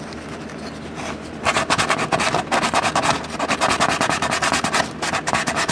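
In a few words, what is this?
sandpaper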